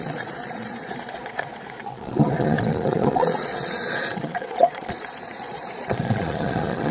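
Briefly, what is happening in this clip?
Scuba regulator breathing underwater: a short hiss on each inhale.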